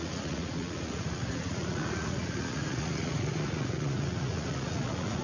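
Steady outdoor background noise with the hum of a passing motor vehicle, the hum strongest in the middle of the stretch.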